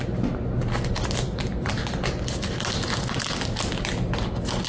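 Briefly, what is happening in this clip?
Clear plastic packaging crinkling and rustling in the hands as a small plastic bag is pulled off a camera accessory.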